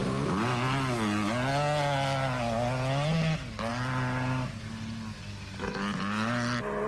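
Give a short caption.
Off-road racing car engines revving up and down through the gears as the cars drive through a water splash, with a hiss of spraying water. The engine note shifts abruptly several times as different cars take over.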